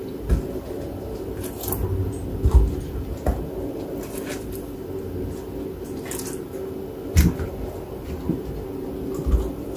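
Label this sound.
raw fish handling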